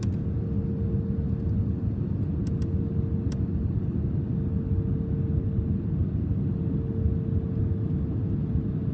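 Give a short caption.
Airliner cabin noise on the approach to landing: a steady low rumble of engines and airflow with a faint, steady engine whine on top.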